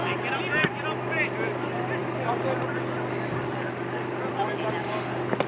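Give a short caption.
Soccer players shouting and calling to each other at a distance, over a steady low hum.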